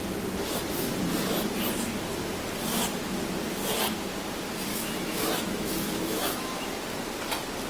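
Pointed steel dip-pen nib (Leonardt Principal) scratching across paper in a series of short strokes, over a steady low background hum.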